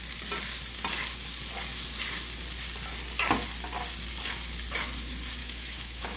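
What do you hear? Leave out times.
Cooked rice being stir-fried in a wok with oil and browned garlic: a steady sizzle from the hot oil, with irregular scrapes and taps of two spatulas against the pan as the rice is turned and tossed.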